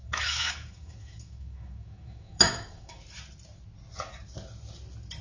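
A metal spoon scraping coarse ground spice paste out of a steel grinder jar, then a sharp clink of metal on glass about two seconds in, followed by a few light taps.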